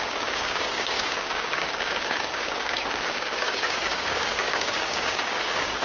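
Rain falling: a steady hiss dotted with small drop ticks.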